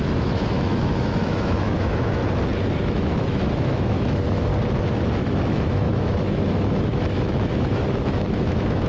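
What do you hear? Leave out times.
Motorcycle engine running at cruising speed, with wind rushing over the microphone.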